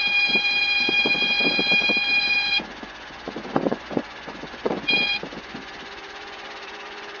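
Robinson R22's low-rotor-RPM warning horn sounding a steady high tone for about three seconds, then a short blast again about four and a half seconds in, over the helicopter's cabin noise. The horn warns that rotor RPM has dropped below its limit.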